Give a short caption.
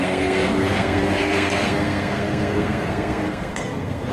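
Motor cruisers' inboard engines running slowly.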